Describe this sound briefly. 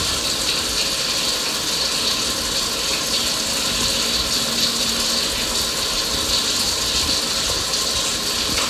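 Steady hiss of food cooking in a pan on the stovetop, even and unbroken.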